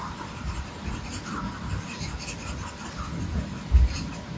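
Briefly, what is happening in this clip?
Stylus tip tapping and rubbing on an iPad Pro's glass screen during brush strokes.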